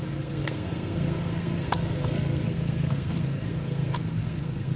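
Steady low motor hum, with a few brief sharp clicks scattered through it.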